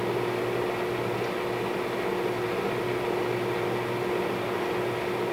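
Colchester Mastiff 1400 engine lathe running under power: a steady hum from its geared headstock and main drive motor, with a constant whine held through.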